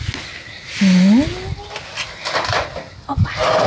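Thin painted steel roofing sheets being handled and lifted, giving a few sharp metallic clicks, the loudest a little before three seconds in. About a second in, a short wordless voice sound glides upward in pitch.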